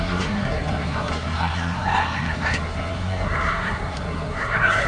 Chethalloor, Kerala, Indien - Cricket being played next to an ancient indian bath
A dry grass field, boys playing cricket, chanting songs from the nearby Shiva- and Kali Temple, a motorbike starting and driving through the playground, a man and than later a women pass by the path in which i am recording next to. When I turn around there is a huge rectangle basin with stairs leading down towards the water on one side and a washing house for women to hide themselves while bathing. Two women washing there clothes besides the washing house.